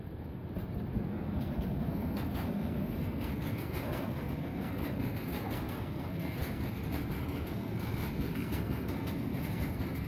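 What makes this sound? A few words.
freight train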